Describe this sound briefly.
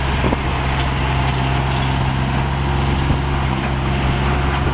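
Engine of a Komatsu rubber-track dump carrier running steadily as the machine drives.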